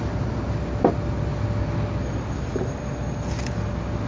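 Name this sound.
traffic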